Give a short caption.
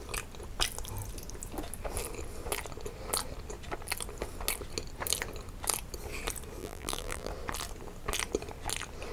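A person chewing and biting food eaten by hand: wet mouth and lip noises and many quick, irregular clicks.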